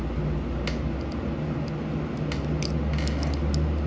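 Small sharp clicks and ticks of a plastic electrical connector being handled as a crimped wire terminal is worked out of it, over a steady low hum.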